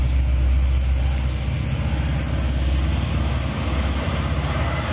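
Heavy diesel engine of an approaching intercity coach, a low steady rumble. About five seconds in the rumble eases and tyre and road noise grow as the coach draws near.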